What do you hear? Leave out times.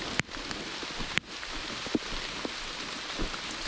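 Walking a wet, muddy forest trail with a handheld camera: a steady rain-like hiss with irregular low thumps and a few sharp clicks.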